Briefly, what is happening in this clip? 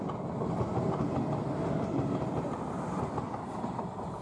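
ICF Medha electric multiple unit local train passing close by, its wheels rumbling and clattering over the rails.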